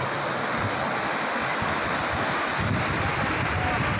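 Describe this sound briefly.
Floodwater rushing fast through a breach in a road embankment: a loud, steady rush of water.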